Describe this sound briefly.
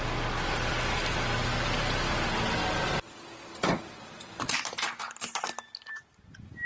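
Car close by running.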